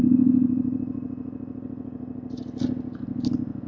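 Yamaha MT-07's parallel-twin engine idling just after being started, a steady low running note that eases down over the first second or so and then holds at a settled idle.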